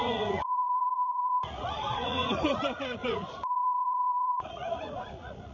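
A steady censor bleep, twice, each about a second long, blanking out everything else. Between the bleeps are excited, overlapping voices of people shouting and exclaiming.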